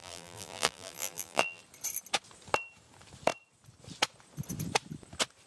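Traditional hand-turned stone wet grinder (aattukal) grinding cut guava: sharp clacks come about twice a second, some with a short ringing tone after them, and there is a low rumble about four and a half seconds in.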